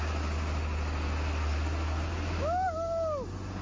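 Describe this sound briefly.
Isuzu truck's diesel engine running steadily under load as the truck works its way out of deep mud.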